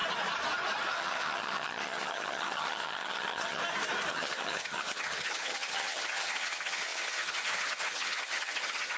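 Studio audience laughing and applauding, the laughter giving way to more distinct clapping from about four seconds in.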